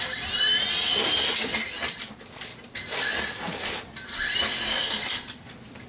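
Small electric motors of a toy remote-control helicopter whining up and down in two short spells, each ending in a sharp knock.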